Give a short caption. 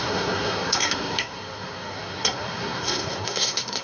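Steady low electric hum of an induction hob heating a frying pan of oil, with scattered sharp clicks and clinks of cookware.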